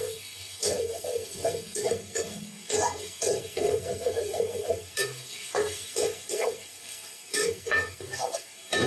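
Metal spatula scraping and stirring prawns and tomatoes in a metal kadhai, in irregular strokes against the pan, over the sizzle of frying oil. A quick, louder run of strokes comes about eight and a half seconds in.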